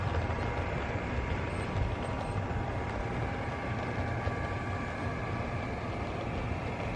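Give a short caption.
HO-scale model diesel locomotive running, a steady mechanical hum with a thin whine, under the steady hiss of real rain.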